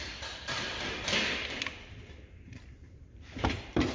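Hand-pumped hydraulic hose crimper being worked as it squeezes a collar onto an air brake hose fitting: faint mechanical clicks and handling noise, with a sharper click near the end.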